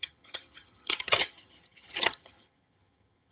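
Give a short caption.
Plastic packaging of a Scentsy wax bar being cracked and peeled open.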